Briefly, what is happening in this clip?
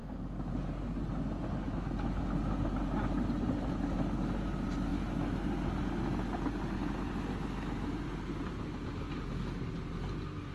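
Huina remote-control bulldozer running as it pushes gravel: a steady mechanical hum from its electric drive and tracks, swelling and easing as it works.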